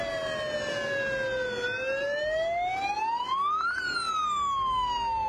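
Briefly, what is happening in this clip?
Fire engine siren wailing.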